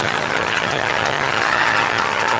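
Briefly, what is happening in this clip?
Theatre audience applauding and laughing, a dense steady patter of many hands clapping with laughing voices mixed in.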